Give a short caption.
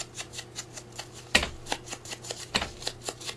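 Foam ink blending tool dabbed on an ink pad and brushed along the edge of a paper circle: a quick, irregular run of soft taps and scuffs, with a few sharper taps among them.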